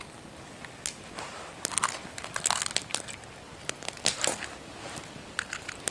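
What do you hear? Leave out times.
Wood campfire crackling with sharp, irregular pops and snaps, mixed with clinks and scrapes of a frying pan and utensils being handled over the fire.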